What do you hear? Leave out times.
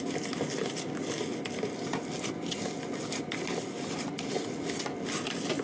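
Ground meat being mixed by a hand in a disposable plastic glove inside a plastic tray: steady squishing and crinkling, with a few sharp clicks.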